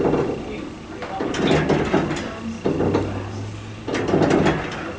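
Wooden porch swing creaking and clicking on its chains as it rocks, four short creaks about a second and a half apart.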